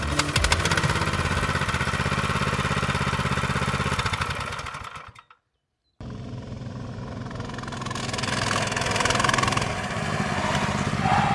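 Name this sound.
motorcycle engine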